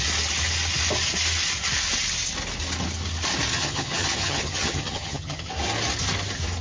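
Paper taco wrapper and takeout bag being crumpled and rustled, with sharp crinkling crackles.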